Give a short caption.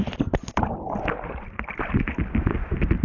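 Whitewater rapids churning and splashing around a kayak, heard close up from the paddler's helmet camera.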